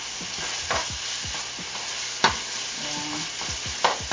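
Chicken, onion and garlic sizzling in a hot oiled nonstick frying pan as they are stir-fried with a silicone spatula. The sizzle holds steady, with three sharper taps of the spatula against the pan.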